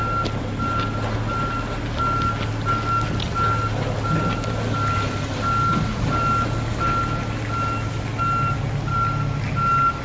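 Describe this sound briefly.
Truck reversing.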